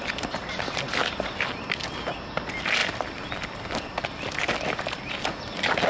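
Two people's feet stepping and scuffing on gritty paving, with irregular sharp slaps of arms meeting, during a kung fu partner drill.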